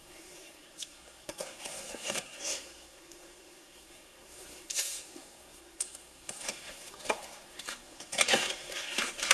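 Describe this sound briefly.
A metal spoon scrapes and clinks against packed freezer frost, with scattered crunching and chewing as the frost is eaten, over a faint steady hum.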